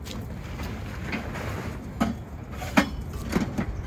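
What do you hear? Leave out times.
Camping gear being unpacked and put together: fabric carry bags rustling, with irregular knocks, clinks and sharp clacks of metal poles and legs as an ultralight folding cot is assembled.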